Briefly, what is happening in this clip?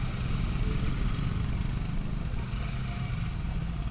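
Motorcycle engine running while riding slowly, a steady low rumble with wind buffeting on the microphone.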